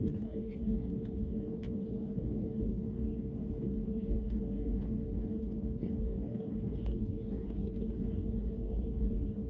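Steady cabin noise of a jet airliner taxiing: a low rumble under a constant hum from the engines at idle and the cabin air system.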